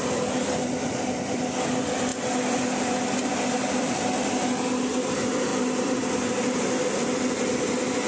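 Bus rooftop air-conditioning unit running, its six electric condenser fans blowing with a steady hum and a rush of air.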